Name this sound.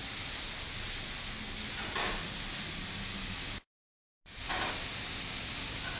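hiss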